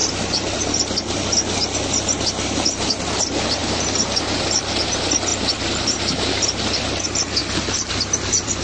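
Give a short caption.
A New Holland tractor's diesel engine runs steadily, driving a belt-driven water pump through its PTO shaft, with a rapid, continuous ticking clatter from the pump drive.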